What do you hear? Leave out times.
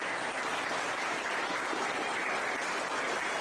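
Sustained applause from an audience of schoolchildren clapping.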